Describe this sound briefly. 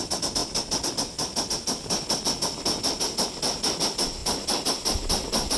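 Aster gauge 1 live-steam model of a class 52 steam locomotive running, its exhaust beating in rapid, even chuffs over a steady hiss of steam.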